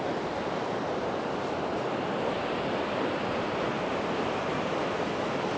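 Sea surf washing on a beach, a steady rushing noise, with some wind.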